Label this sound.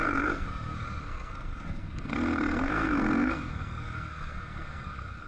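dirt bike engine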